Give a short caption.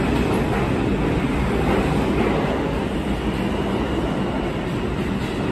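A New York subway train pulling out on the far track.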